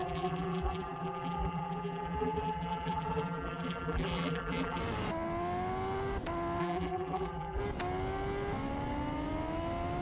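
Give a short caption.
Kawasaki Ninja H2's supercharged inline-four under full-throttle acceleration, rising steadily in pitch through each gear and dropping sharply at each quick upshift, over heavy wind rush. Several separate pulls are spliced together.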